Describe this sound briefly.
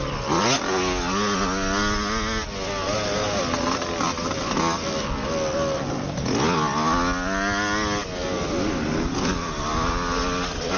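Yamaha YZ125X two-stroke motocross engine revving hard while racing. Its pitch climbs and drops again and again as the rider accelerates, shifts and backs off.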